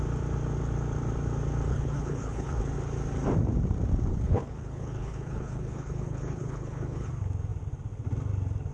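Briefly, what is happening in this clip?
Motorcycle engine running under way while the bike is ridden uphill.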